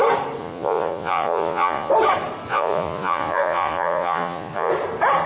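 Dogs barking over and over in excited play, about two barks a second.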